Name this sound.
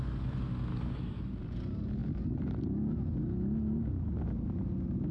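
ATV engine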